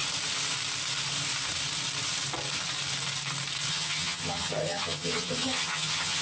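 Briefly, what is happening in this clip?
Fried rice sizzling in a wok over a gas flame while a wooden spatula stirs and scrapes it, with scattered sharp clicks of the spatula against the wok.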